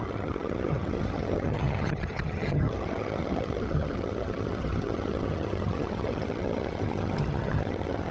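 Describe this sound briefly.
Steady rush of a shallow, rocky river running over stones.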